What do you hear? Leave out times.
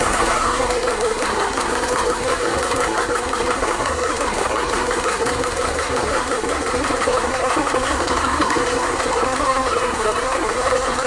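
Electric sewing machine stitching through layered fabric.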